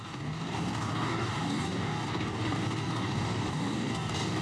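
Several demolition derby car engines idling and revving together, their pitch repeatedly sweeping up and down; the sound fades in over the first half second.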